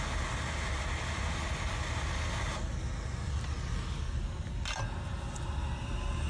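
Hot-air rework station blowing onto a circuit board: a steady hiss for about three seconds that then drops away, over a constant low hum. One sharp click about four and a half seconds in.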